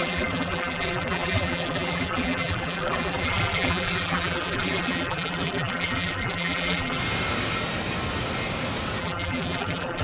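Steady rushing drone of a cruise ship's machinery and ventilation, with a faint high whine, as the ship manoeuvres to its berth.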